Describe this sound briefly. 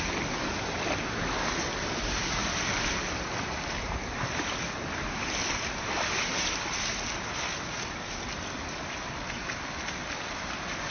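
Vans driving through a flooded road, their tyres ploughing and splashing through the water, over a steady rushing noise of water and wind.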